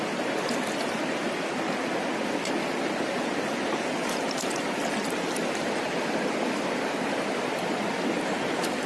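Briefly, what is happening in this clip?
Shallow river water running steadily over stones. A few sharp taps sound through it as a knife and pestle knock against a wooden mortar.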